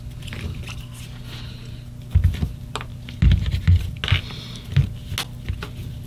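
Light clicks and knocks of metal parts being handled as a paintball marker's grip frame is fitted back onto its body, scattered over the second half. A faint steady hum lies underneath.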